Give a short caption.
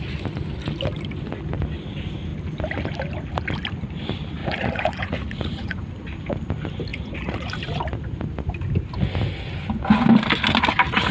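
Water sloshing and lapping against a small boat.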